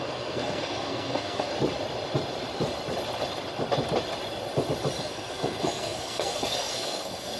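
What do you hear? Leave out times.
Passenger train under way, heard from inside the carriage: the wheels clatter over rail joints and points in a dense, irregular clickety-clack over a steady rumble.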